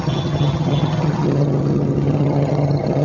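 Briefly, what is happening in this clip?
Suzuki motorcycle engine running steadily at low road speed, heard from the saddle: a low hum with a rapid even pulsing.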